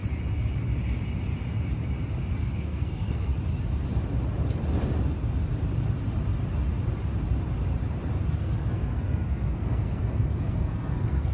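Cabin noise of a Tokaido Shinkansen N700A bullet train running at high speed: a steady low rumble with a brief swell of noise about five seconds in.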